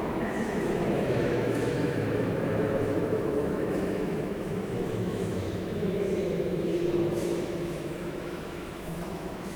Sé, Guarda Municipality, Portugal - Sé da Guarda
Sé da Guarda (cathedral), resonant space, people talking and walking, stereo, zoom h4n
29 June, ~15:00